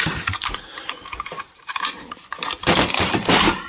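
Clicks and rattles of a chainsaw chain brake assembly being handled: the metal coil spring, steel brake band and brake handle knock against the plastic clutch cover. There are a few louder knocks near the end.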